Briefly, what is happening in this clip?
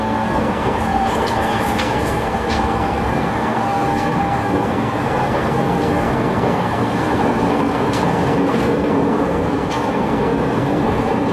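Interior running noise of a JR 209 series 3100-subseries GTO-VVVF electric train with MT73 traction motors. A steady whine holds level over the wheel-on-rail rumble, and faint clicks from the track come now and then.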